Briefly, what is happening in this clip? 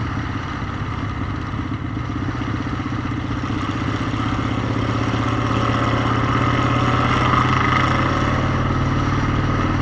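Motorcycle engine running under way.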